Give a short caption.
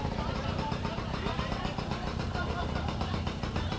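A motorcycle engine revved in a long run of quick blips.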